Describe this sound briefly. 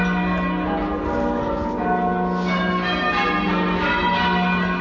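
Church bells in half-muffled change ringing: a continuous, steady sequence of overlapping bell strikes, each bell ringing open at one stroke and damped by its leather muffle at the next. Half-muffled ringing is the style used for mourning or remembrance.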